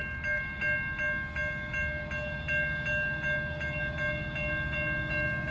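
A railroad bell ringing steadily at about three strokes a second over the low rumble of a train.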